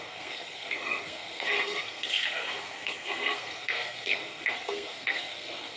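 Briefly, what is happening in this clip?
Shallots, green chillies and tomatoes sizzling in oil in a chatti, with a steady frying hiss.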